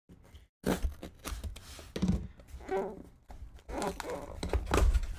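A cardboard shipping case being handled and torn open by hand: irregular tearing, scraping and rustling of the cardboard, with a heavier thump about four and a half seconds in.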